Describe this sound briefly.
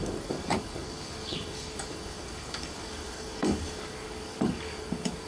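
Metal door latch of a sandblasting cabinet being worked and the cabinet door opened: a few sharp metal clacks.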